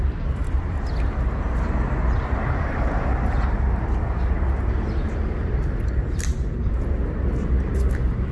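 Footsteps on gritty asphalt over a low steady outdoor rumble, with a swell of noise around two to three seconds in and one sharp click about six seconds in.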